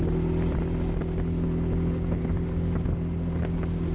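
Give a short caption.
Quad (ATV) engine running under way, its note holding steady with changes in speed.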